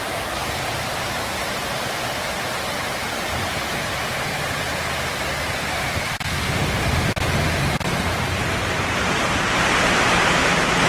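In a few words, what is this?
waterfall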